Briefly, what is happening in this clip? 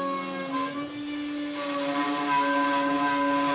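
CNC router spindle running at 18,000 rpm with a steady high whine while its 1/2-inch upcut spiral bit pockets end-grain larch at 100 inches per minute.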